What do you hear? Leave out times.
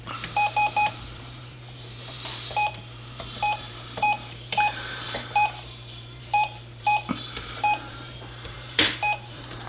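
Key-press beeps from a multifunction printer's control panel as a toddler presses its buttons: short single beeps at irregular intervals, now and then in quick runs of three or four, over a steady low hum.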